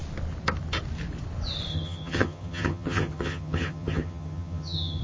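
Plastic fuel cap on a Briggs & Stratton mower engine's tank being twisted off by hand: a run of clicks and scrapes. A bird calls twice, a short whistle falling in pitch each time.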